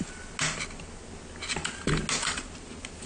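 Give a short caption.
Irregular small clicks, taps and rustles of plastic MiniDisc cases and a paper insert card being handled on a table.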